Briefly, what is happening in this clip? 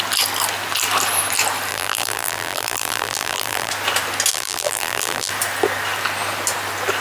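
Close-miked mukbang chewing of chicken gizzard and liver adobo with rice, eaten by hand: irregular bouts of wet chewing and crunching, with pauses between mouthfuls. A faint steady low hum runs underneath.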